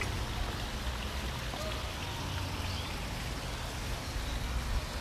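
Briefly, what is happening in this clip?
Outdoor park ambience: a steady, even hiss with a low rumble underneath, a few faint clicks and some short, faint high chirps.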